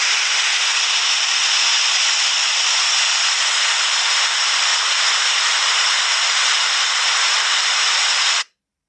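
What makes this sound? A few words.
rushing water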